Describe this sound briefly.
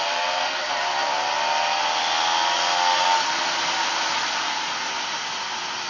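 Bajaj Pulsar NS 200 single-cylinder engine accelerating away from a standstill, its pitch climbing and dropping back at each upshift, under a rush of wind noise.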